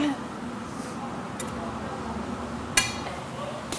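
Steady roar of a glassblowing studio's gas-fired glory hole and furnace. About two and a half seconds in there is one sharp clink with a brief ring, like metal tools or a blowpipe striking.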